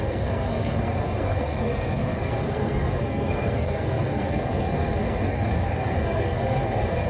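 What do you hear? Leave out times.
Electric locomotive approaching slowly along the platform track: a low rumble that grows steadily louder.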